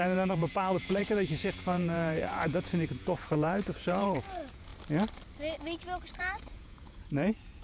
geprek met kinderen over geluiden van de molen en in de Stevenshof en muziek....
talking with children on the soccerfield about sounds of the Stevenshof